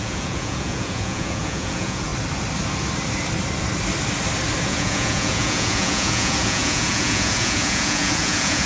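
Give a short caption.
Vacuum excavator truck sucking up soil through its large suction pipe.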